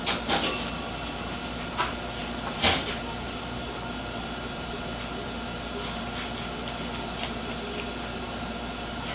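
Small screwdriver working screws out of a netbook's plastic screen assembly: a few light clicks and ticks of metal on screw and plastic, sharpest about two and a half seconds in and once more near the end, over a steady background hum.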